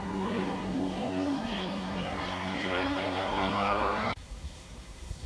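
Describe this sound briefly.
Model airplane engine and propeller droning steadily, its pitch wavering and rising a little.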